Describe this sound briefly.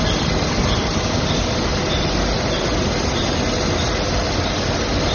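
Steady running noise of an industrial fabric printing machine.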